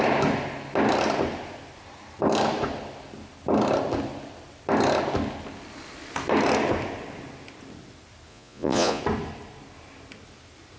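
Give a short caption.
Repeated hollow metal knocks, each ringing out briefly through a refrigerated semi-trailer's wall, as the nut on a stainless steel screw is tightened from outside.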